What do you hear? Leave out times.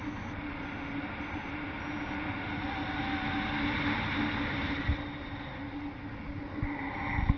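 Steady rush of airflow over a paraglider's camera in flight.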